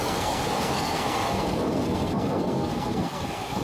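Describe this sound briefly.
EF210 electric freight locomotive and its container wagons passing through at speed.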